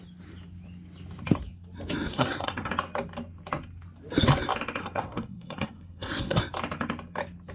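Metal hand tools clinking and rattling in three clattery bursts of sharp clicks, with single clicks between them, over a faint steady hum.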